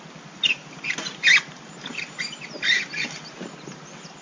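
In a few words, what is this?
fence climbing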